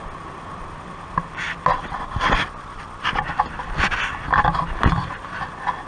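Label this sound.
clicks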